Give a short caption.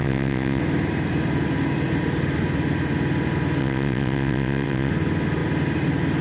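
Hidromek backhoe loader's diesel engine running steadily at an unchanging speed.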